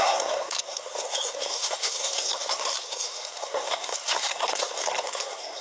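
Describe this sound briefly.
Roof work on a tarpaulin-covered barn roof: scattered light knocks, taps and scrapes as the tarp and wooden battens are handled.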